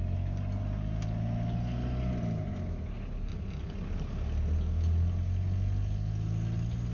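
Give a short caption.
The 2.2-litre Isuzu C223 four-cylinder diesel of a 1985 Chevy S10 pickup, heard from inside the cab while driving.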